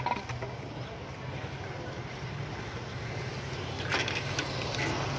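Motorcycle engine idling steadily, with a few light clicks near the start and a sharp click about three and a half seconds in as the fuel tank cap is handled.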